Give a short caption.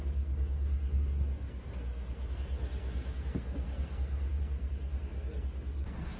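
Low, steady engine rumble of a motor yacht underway.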